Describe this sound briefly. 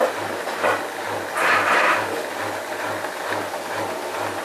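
Bosch built-in washing machine running a rinse cycle.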